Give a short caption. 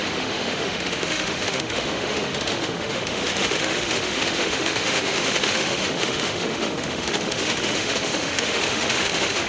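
Wind rushing over the microphone of a camera mounted on a moving motorcycle, with the motorcycle's engine running underneath.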